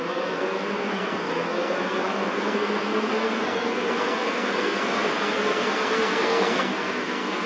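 Steady city traffic noise with one hum rising slowly in pitch, like a vehicle gathering speed. The sound cuts off abruptly near the end.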